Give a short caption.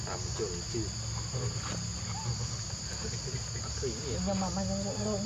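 Steady high-pitched chirring of forest insects, a continuous buzz in two high bands.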